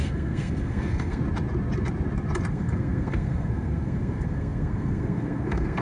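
Two sharp plastic clicks as the overhead console's spring clips are pulled loose, the louder one about five and a half seconds in, over a steady low rumble.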